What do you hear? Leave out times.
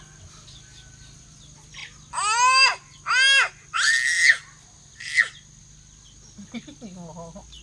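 A toddler's short, high-pitched cries.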